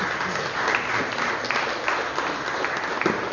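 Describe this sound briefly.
Audience applauding.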